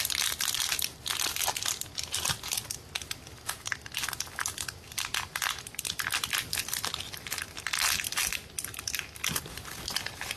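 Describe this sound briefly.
Crinkling and tearing of thin plastic candy packaging as it is unwrapped by hand, with clicks from plastic toy-egg capsules being handled. A burst of crackling comes first.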